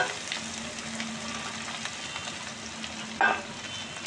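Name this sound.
frying vegetables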